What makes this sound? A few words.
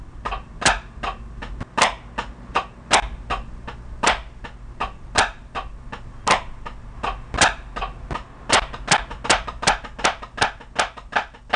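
practice pad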